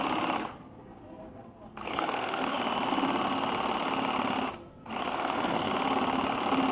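A cordless drill driving a reciprocating-saw adapter, its blade sawing through dry, hard mahogany. It runs in three spells, with a stop of about a second near the start and a short one about four and a half seconds in. The drill's battery is low.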